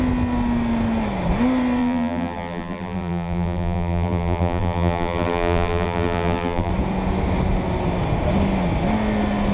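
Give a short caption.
Suzuki Bandit 600's inline-four engine running under way, its pitch rising and falling with the throttle and dipping sharply for a moment at each gear change.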